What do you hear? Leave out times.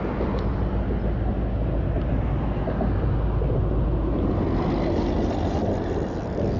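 Steady low rumble of motors outdoors.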